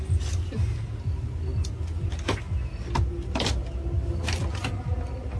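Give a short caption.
Scattered light rustles and soft clicks of bedding being handled and tucked, over a low steady rumble.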